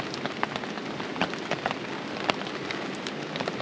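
Heavy rain falling on a camping tarp and tent: a steady hiss with many separate sharp drop taps at irregular intervals.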